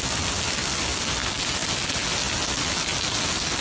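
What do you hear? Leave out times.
Steady heavy rain, with rainwater splashing as it pours off a roof edge.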